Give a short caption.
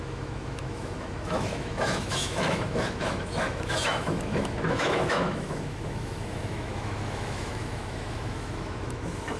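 Daewoo S300LC-V tracked excavator working: its diesel engine runs steadily under hydraulic load.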